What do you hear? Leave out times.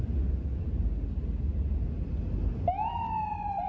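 Emergency-vehicle sirens over steady city traffic rumble.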